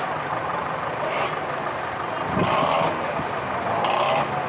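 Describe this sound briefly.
Road traffic: vehicle engines running close by.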